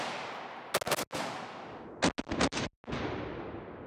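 AR-style rifle shots with long rolling echoes: one shot at the start, a pair about half a second in, then a fast string of about four shots. A last report with a long fading tail follows as the target sends up a cloud of smoke.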